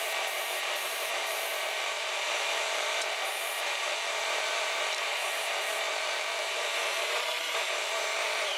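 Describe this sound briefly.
Allwin combination belt-and-disc sander running while a small wooden block is sanded against it, a steady rasping hiss over the motor.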